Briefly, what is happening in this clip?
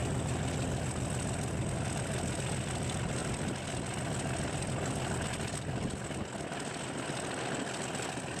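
English Electric Class 37 diesel locomotive's turbocharged V12 engine working hard under power.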